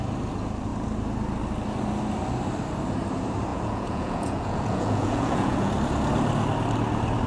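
Road traffic passing: the engines of cars and motor scooters making a steady rumble that grows a little louder about four and a half seconds in.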